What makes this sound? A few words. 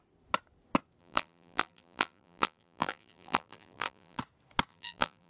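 knife batoning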